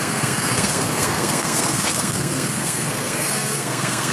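Steady outdoor background noise with faint voices of people talking in the background.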